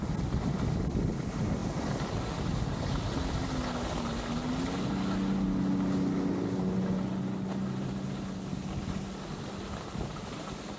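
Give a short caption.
Wind rushing over the action-camera microphone and skis sliding and scraping on packed snow during a fast downhill run.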